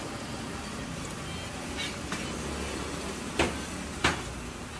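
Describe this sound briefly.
Outdoor street-market ambience: a steady low rumble of road traffic with voices in the background.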